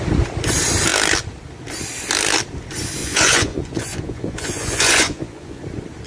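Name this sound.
power driver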